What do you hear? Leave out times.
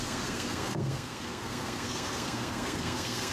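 Water spraying steadily from a hose-fed car wash nozzle, rinsing shampoo out of a dog's coat in a stainless steel tub.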